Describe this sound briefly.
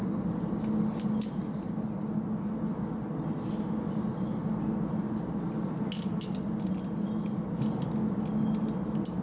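Small metallic clicks and taps of washers, nuts and ring-lug terminals being handled and fitted onto the terminal studs of an electric motor's terminal block, over a steady machinery hum.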